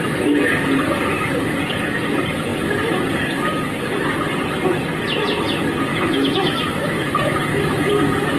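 Steady rain, an even wash of noise, with two short runs of rapid high chirps about five and six seconds in.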